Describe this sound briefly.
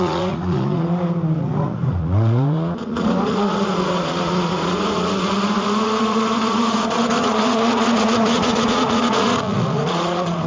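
Engines of several wreck-race cars revving and accelerating on a dirt track, the pitch climbing and dropping again and again with throttle and gear changes.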